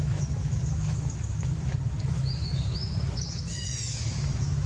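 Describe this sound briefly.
A steady low hum throughout.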